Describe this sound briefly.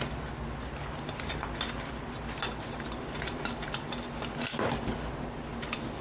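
Irregular clicks, clinks and knocks of metal and plastic fan parts being handled and set down while an electric fan is taken apart by hand.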